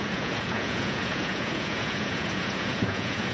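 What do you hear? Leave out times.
Steady, loud rushing rattle of river pebbles streaming down through a barge's unloading hopper as the cargo is discharged.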